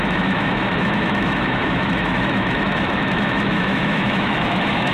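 Steady cabin noise of a four-engine jet airliner at cruise, heard from inside the cabin by a window: engine and airflow noise with a steady low hum and a faint high tone.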